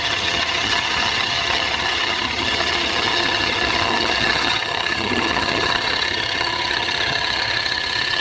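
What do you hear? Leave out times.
A small gouge cutting into wood spinning on a lathe, deepening the grooves of a turned dish: a steady rough hiss of shavings being sheared, over the low hum of the lathe.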